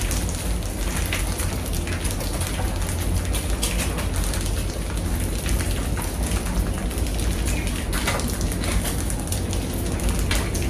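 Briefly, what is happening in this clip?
Many mice scurrying and scrabbling over a wire-mesh cage trap and a tiled floor: a dense, rain-like patter of tiny claw scratches and clicks.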